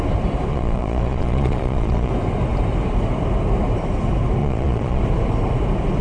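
Steady road and engine noise inside a car's cabin at motorway speed.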